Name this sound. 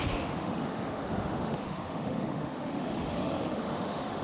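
ocean surf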